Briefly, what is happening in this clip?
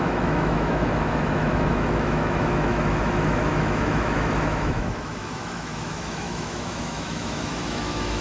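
Outdoor heat pump condenser units running in cooling mode, a steady hum of fan and compressor.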